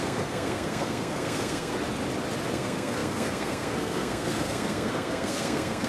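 Escalator running with a steady rumble and light clatter of the moving steps, heard from a rider on it.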